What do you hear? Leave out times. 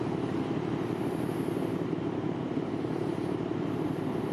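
Fujitrans RO-RO ship's diesel machinery running at the berth: a steady, unbroken low drone with a held hum in it.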